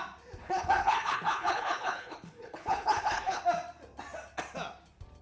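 A man's loud, drawn-out belly laugh: rapid repeated ha-ha pulses in two long bouts, with a short breath about two and a half seconds in, dying away near the end.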